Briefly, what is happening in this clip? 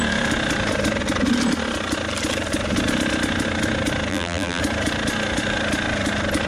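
Dirt bike engine running at low, fairly steady revs on a trail ride, with frequent clicks and clatter.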